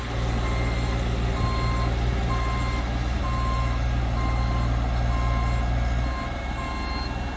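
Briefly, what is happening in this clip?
A 2007 Peterbilt 335 rollback truck's Cummins ISC 300 six-cylinder diesel runs steadily.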